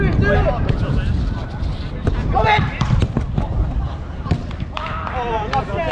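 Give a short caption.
Players' indistinct shouts and calls during a five-a-side football game.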